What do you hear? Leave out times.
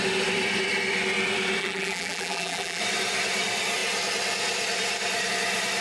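Truck's 5.3-litre V8 running under way, a steady drone with slowly shifting pitch over road and wind noise.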